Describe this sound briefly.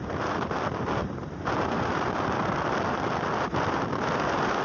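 Wind buffeting the microphone of a vehicle moving at road speed, mixed with the steady road and engine noise of the ride. The rushing noise runs steady, with brief dips and flutters.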